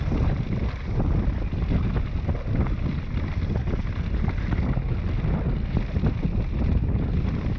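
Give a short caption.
Mountain bike descending a rough, rocky trail at speed, its frame and parts rattling and its tyres crunching over dirt and stones, with wind rushing over the microphone.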